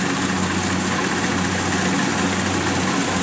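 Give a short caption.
Kubota DC70 combine harvester running steadily under load while cutting and threshing rice, its diesel engine a continuous low drone under the even mechanical noise of the machine.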